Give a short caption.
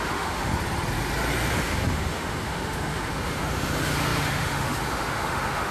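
Engine and road noise from a moving vehicle driving along a road, with passing traffic.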